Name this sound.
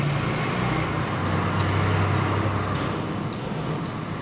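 vehicle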